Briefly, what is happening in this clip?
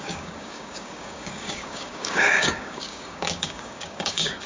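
A thin metal tool scratching and scraping corrosion deposits off the face of a six-cylinder ERA racing-car cylinder head, in uneven strokes.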